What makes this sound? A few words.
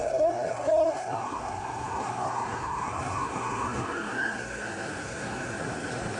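vehicle engine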